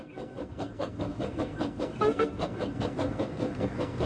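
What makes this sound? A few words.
toy train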